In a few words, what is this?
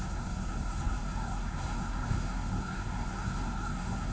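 tractor engine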